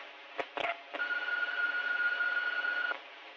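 Answering-machine beep: one steady high tone lasting about two seconds, starting a little over half a second in, after a couple of faint clicks. It sits over the steady hiss of a telephone line on a worn cassette copy.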